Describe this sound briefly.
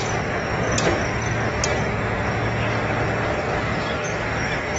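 Steady low hum under a wash of open-air noise.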